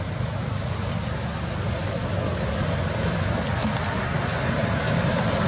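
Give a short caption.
Low rumble of a passing motor vehicle, growing steadily louder as it approaches.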